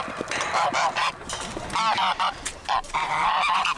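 Domestic geese honking: many short, loud calls overlapping one another, with scattered clicks and knocks among them.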